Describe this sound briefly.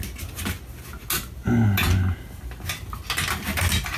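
Irregular sharp metallic clicks and clinks: hand tools and the sheet-metal chassis of a monitor being dismantled are picked up, set down and worked on.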